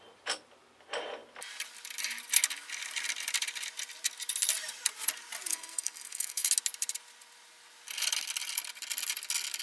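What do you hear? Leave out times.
Steel tools and pump parts clinking and knocking: a bearing separator and puller being fitted around the shaft bearing of a rotary vane pump's rotor, with single sharp taps and, in the later part, a dense run of small metal clatter.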